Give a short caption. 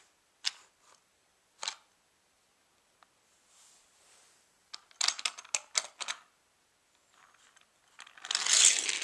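Clicks, clacks and short scrapes of a plastic Take N Play Sodor Steamworks Repair Shed toy playset being worked by hand.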